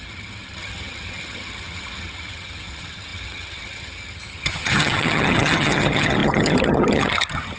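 Stream water running steadily through a narrow rock chute. About four and a half seconds in, a sudden loud, churning water rush lasting about three seconds as a canyoner slides down the chute and plunges into the pool, with water over the microphone.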